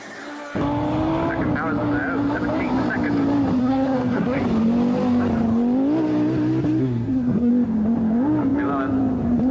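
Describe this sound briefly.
Group B rally car engines, an Audi Sport Quattro among them, revving hard and falling back in pitch again and again through gear changes as the cars pass on a tarmac stage. Several short passes follow one another.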